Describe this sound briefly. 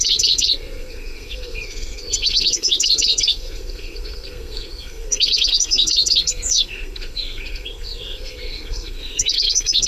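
European goldfinch singing.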